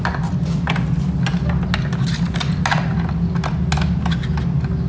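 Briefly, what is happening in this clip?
Irregular small plastic clicks and taps of an Ethernet cable's RJ45 plug being handled and pushed into a port on a small SonicWall firewall.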